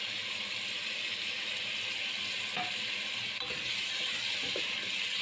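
Cubed potatoes and peas sizzling in oil and spice masala in a non-stick pot, being stirred with a wooden spatula that knocks twice against the pot about halfway through.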